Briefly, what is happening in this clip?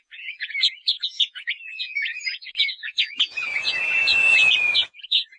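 Crested partridge (roul-roul) calling.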